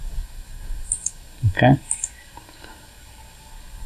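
Two quick computer mouse clicks about a second apart, the first about a second in.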